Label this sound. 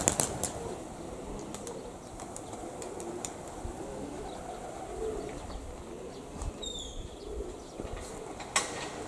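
pigeon wings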